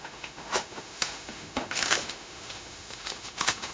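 Small cardboard toy box being opened by hand: scattered rustles and crinkles of card and plastic packaging, with a cluster of sharper ones about two seconds in and again near the end.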